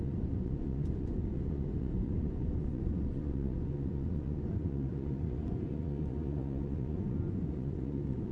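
Steady cabin noise inside an Airbus A320 during its descent: a loud, even rumble of engine and airflow, with a faint steady tone above it.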